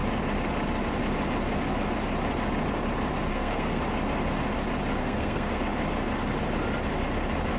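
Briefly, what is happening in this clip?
Heavy diesel engine running steadily.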